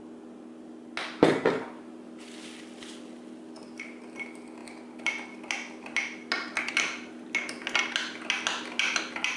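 A spoon stirring yeast into milk in a small glass jar, clinking against the glass in a quick run of light, ringing clicks, about three a second. A few sharp taps come about a second in, as the measuring spoon knocks on the jar. A steady low hum sits underneath.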